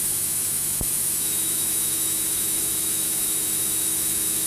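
Steady static hiss with a faint hum from the cockpit's radio/intercom audio between transmissions, with a single sharp click about a second in.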